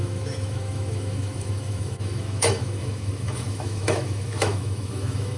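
Metal spoon stirring chicken curry in a stainless steel pot, clinking sharply against the pot four times in the second half, over a steady low hum.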